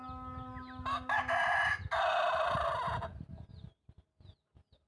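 A rooster crowing once, a loud call about two seconds long starting about half a second in.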